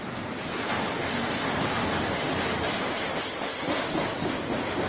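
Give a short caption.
BNSF double-stack container train rolling past: a steady loud rumble of steel wheels on rail with rhythmic clickety-clack from the wheels.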